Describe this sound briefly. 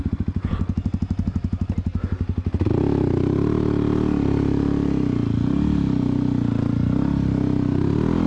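Dirt bike engine running under the rider at low to moderate revs, rising and falling with the throttle.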